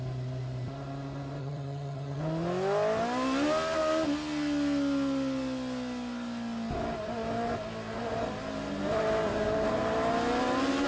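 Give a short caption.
Onboard sound of a 3-litre Cosworth DFV V8 in a 1981 Lotus 87B Formula 1 car.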